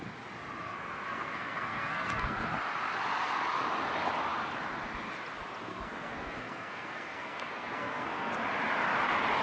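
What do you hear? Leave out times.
Road traffic on a nearby street: cars pass, their noise swelling and fading.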